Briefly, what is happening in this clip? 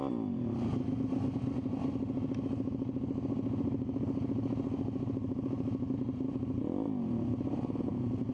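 A 140cc pitbike's single-cylinder four-stroke engine heard from on the bike while racing.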